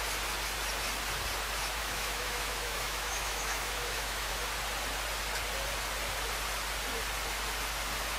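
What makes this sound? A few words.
ambience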